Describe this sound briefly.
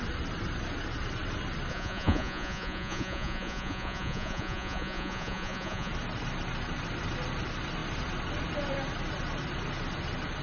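SUV engine idling steadily.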